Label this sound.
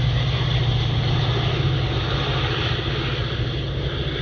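diesel locomotive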